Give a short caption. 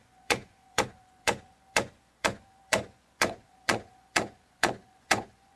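Round-headed wooden mallet driving a wooden peg, cut slightly oversize for an 18 mm drilled hole, into a roof purlin joint.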